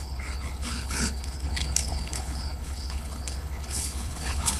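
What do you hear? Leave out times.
Two dogs, a Cane Corso and a bulldog, play-wrestling: scuffling and light knocks throughout.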